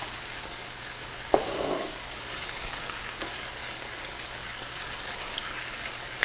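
Raw chicken pieces sizzling in hot oil with ginger-garlic paste and green chutney in a wok: a steady frying hiss. A sharp click comes a little under one and a half seconds in, with a brief louder sizzle after it, and another click near the end.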